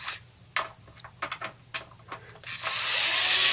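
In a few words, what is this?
electric screwdriver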